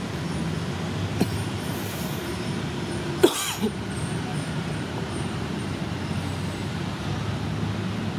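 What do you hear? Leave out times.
Steady traffic noise.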